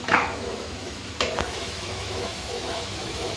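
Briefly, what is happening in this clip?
Thick white sauce sizzling steadily in a nonstick frying pan as a spatula stirs and scrapes through it, with a few sharp taps of the spatula against the pan.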